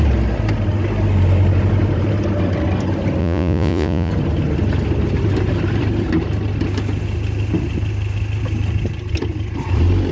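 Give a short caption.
A 1961 Land Rover's freshly rebuilt four-cylinder petrol engine running under load on a test drive, revving up and dropping back as it is taken through the gears.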